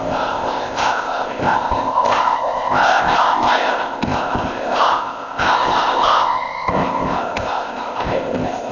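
A large group of voices chanting and shouting in unison, holding long drawn-out calls, punctuated by sharp percussive slaps as in a haka-style war dance.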